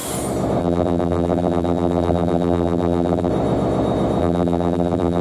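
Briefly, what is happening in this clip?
NJ Transit diesel locomotive running at close range with a steady low engine throb.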